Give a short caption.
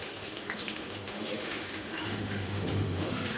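Breaded pomfret pieces sizzling and crackling in hot oil in an iron kadai, turned with steel tongs. There is a steady low hum underneath.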